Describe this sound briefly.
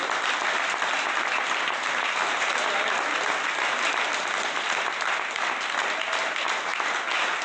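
Audience applauding.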